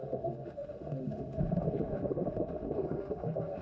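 Muffled underwater rumble and gurgling heard through a scuba diver's camera housing, with the diver's exhaled regulator bubbles.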